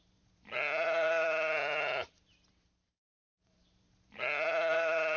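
Sheep bleating: two long, quavering bleats, the first about half a second in and the second near the end.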